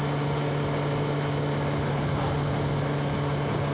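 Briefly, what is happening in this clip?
BMW K1200R's inline-four engine running through its stock exhaust under way.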